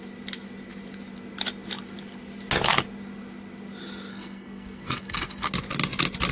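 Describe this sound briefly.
Scattered small clicks and taps of parts being handled on a solderless breadboard.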